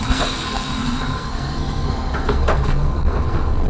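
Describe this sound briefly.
Electric trolleybus pulling away, its traction motor giving a rising whine over a steady electrical hum.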